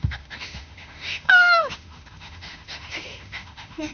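Small dog panting close to the microphone while being hugged, with a short high whine that drops in pitch at its end about one and a half seconds in.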